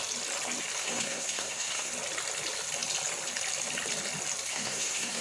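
Kitchen tap running steadily into a stainless-steel sink, the stream splashing over a whole tilapia rinsed by hand; the water sound stops suddenly near the end.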